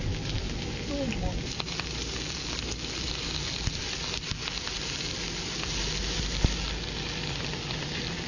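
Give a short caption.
Food sizzling steadily as it fries in a hot pan.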